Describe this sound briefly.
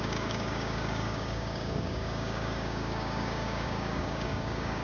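John Deere riding lawn mower's engine running at a steady speed with a constant hum while the mower drives along.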